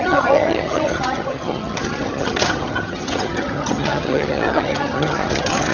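Indistinct chatter from a group of people gathered close together, with scattered light clicks and rustles as a large cardboard box is worked open.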